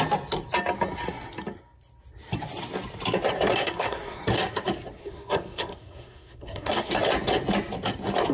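Metal clicking and rattling as the PTO engagement cable end and its coiled spring on a Craftsman T1500 lawn tractor are worked by hand to unhook them, in three bursts of quick clicks.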